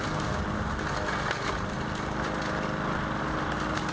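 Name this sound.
lawn mower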